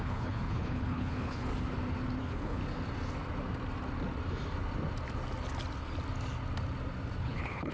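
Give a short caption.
Steady low rumble of road traffic on the highway bridge overhead, with a faint hum that comes and goes, over wind and water noise.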